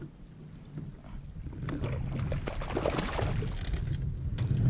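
Wind rumbling on the microphone. About two seconds in, a burst of noisy rustle and fine crackles joins it for a couple of seconds.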